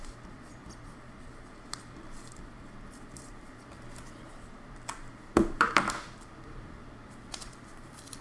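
Permanent marker scratching faintly as something is written, then hard plastic card holders clicking and clattering as they are handled, loudest about five and a half seconds in, with another click about two seconds later.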